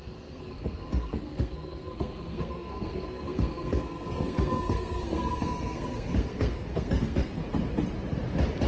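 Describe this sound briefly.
Hankyu 7000 series electric commuter train running along the platform, growing louder, with rapid clacking of wheels over rail joints and a whine.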